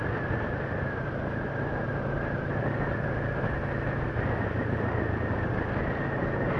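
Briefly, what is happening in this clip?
Kawasaki ER-5's parallel-twin engine running steadily under way, with road and wind rush.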